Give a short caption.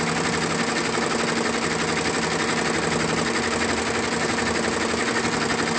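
Ricoma RCM1232C two-head commercial embroidery machine stitching: a steady, rapid needle clatter over a constant mechanical hum.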